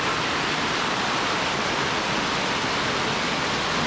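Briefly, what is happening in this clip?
Floodwater rushing steadily, a constant loud hiss of flowing water with no breaks.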